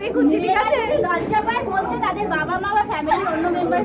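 Only speech: several women talking over one another in lively chatter.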